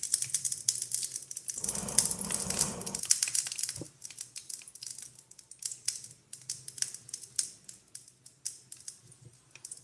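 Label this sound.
sizzling food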